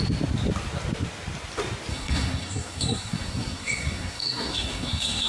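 Basketball game play on a wooden gym floor: sneakers squeaking in short high chirps, footsteps thudding and the ball bouncing, with a few sharp thumps.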